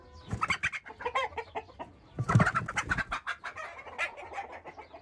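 Broody hens in wooden nest boxes clucking and squawking in agitated bursts, loudest around two and a half to three seconds in.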